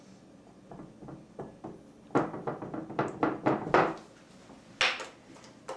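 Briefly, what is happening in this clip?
Measuring spoon knocking against a mixing bowl as flour is scooped from the bag and tipped in.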